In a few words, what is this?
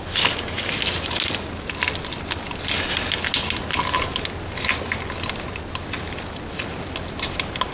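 grease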